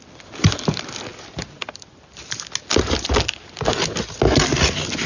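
Packaging crinkling and rustling as items are handled and pulled from a gift box: scattered crackles at first, growing busier about three seconds in, with one sharp loud crackle near the end.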